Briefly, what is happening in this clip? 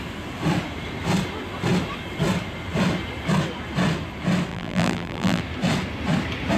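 Hr1 'Ukko-Pekka' two-cylinder Pacific steam locomotive chuffing as it accelerates its train.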